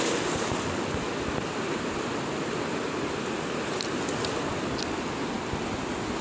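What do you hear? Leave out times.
Steady rush of a fast-flowing river churning past rocks, with wind buffeting the microphone.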